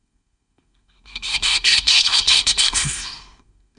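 A short burst of crackling, hissing noise broken by rapid clicks, starting about a second in and fading out about two seconds later.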